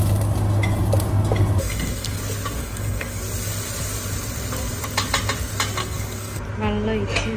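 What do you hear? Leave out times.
Diced potatoes and carrots sizzling in a steel pressure cooker pot while a slotted spatula stirs and scrapes them.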